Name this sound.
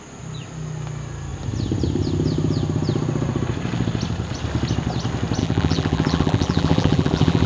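engine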